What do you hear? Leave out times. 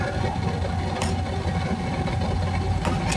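Steady low hum of a portable butane gas stove's burner under a pot of boiling water, with a few light clicks scattered through it.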